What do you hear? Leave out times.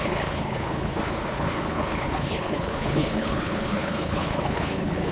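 High-pressure sewer jetter's engine and pump running at a steady pitch, with a few faint clicks over the top.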